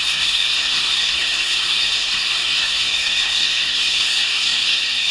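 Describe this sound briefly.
The Leonardo AW139's PT6C-67C turboshaft engines running during start-up: a steady high turbine whine and hiss as the main rotor turns slowly.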